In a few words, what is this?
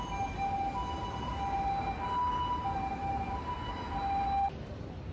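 ambulance siren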